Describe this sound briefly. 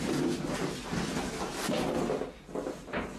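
Moving a large sheet-metal appliance on a two-wheeled hand truck: wheels rolling, the metal cabinet knocking and rattling, and cardboard shuffled on a tiled floor.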